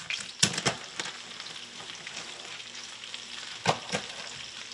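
Knife cracking through the shell of a cooked lobster tail on a wooden cutting board: a few sharp crunches, two close together about a second in and two more near the end. Underneath is a steady hiss of oil sizzling in a frying pan.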